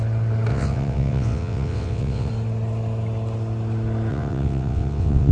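Axial SCX6 1/6-scale RC crawler's electric motor and geared drivetrain whining at a low, steady pitch as the truck creeps slowly over rocks. Near the end the sound turns louder and rougher as the drivetrain comes under load.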